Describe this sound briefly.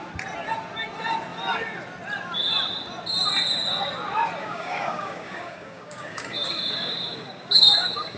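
Several short, high referee whistle blasts from wrestling mats around the hall, over a steady background of indistinct shouting and chatter from coaches and spectators in a large, echoing gym.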